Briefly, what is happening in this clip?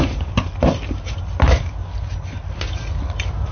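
A hand tool digging and knocking through potting compost as fertilizer is mixed in. About a dozen short, sharp knocks.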